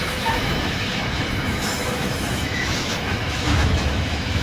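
Container freight train wagons rolling past at close range: a steady rumble and clatter of steel wheels on the rails, with a few faint short squeals from the wheels.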